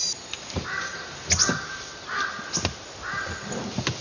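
A crow cawing four times at an even pace, each call about half a second long, with a few sharp knocks from the van's seats and mats being handled.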